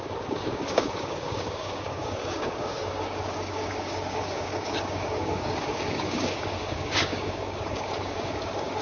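Fishing boat's engine running with a steady low hum, under wind and sea noise, with a couple of short knocks from work on deck.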